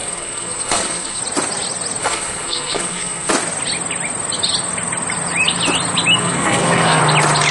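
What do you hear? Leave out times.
Small birds chirping and twittering over a steady, faint high-pitched hiss.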